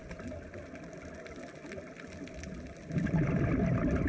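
Muffled underwater sound picked up through a GoPro's waterproof housing: a scuba diver's regulator breathing and bubbles, with a louder rush of exhaled bubbles starting about three seconds in.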